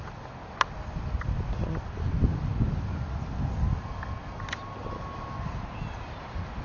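Outdoor microphone rumble from wind buffeting a handheld camcorder's microphone, rising and falling, with a few sharp clicks scattered through it.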